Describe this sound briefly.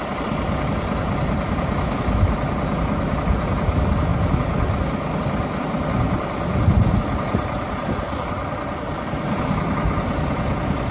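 Scania R400 hooklift truck's diesel engine running while its hydraulics raise the hook arm, with a steady whine over the engine.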